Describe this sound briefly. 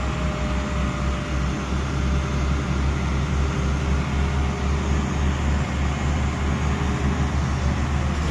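Diesel engines of a tractor and a Mercedes-Benz garbage truck running under heavy load as the tractor tows the stuck truck out of the mud, with a faint steady whine above the engines.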